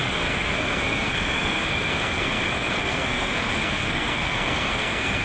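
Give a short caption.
Steady, loud rushing of a big whitewater rapid in high water.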